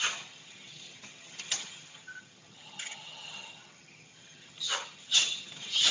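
Short, sharp hissing bursts from two Soo Bahk Do practitioners as they strike through a form: one at the start, one just under two seconds in, and three close together near the end.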